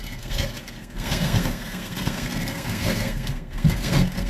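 Large plastic trash bag rustling and crinkling as it is pulled up and gathered around by hand, with a few light handling knocks.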